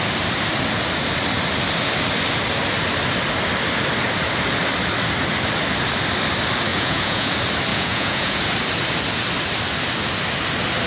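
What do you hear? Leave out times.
Waterfall in flood: a torrent of white water pouring over boulders, a steady rush of water noise that never lets up.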